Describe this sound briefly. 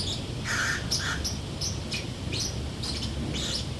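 Pacific parrotlet chattering to itself: a string of short, high chirps in bursts, with a few brief pauses.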